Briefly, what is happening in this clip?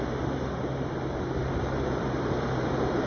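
Steady rush of sea waves and wind, with a low steady hum underneath.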